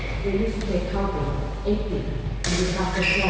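A badminton racket strikes a shuttlecock once, sharply, about two and a half seconds in, putting it into play. Indistinct voices are heard before the hit.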